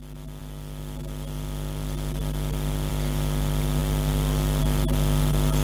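Steady electrical hum of a band's amplifiers and sound system left on between songs: a low drone with several evenly spaced overtones that grows gradually louder.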